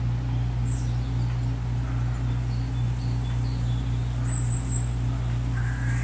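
A few faint, short, high bird chirps, from a garden nature video played through a phone's speaker, over a steady low hum.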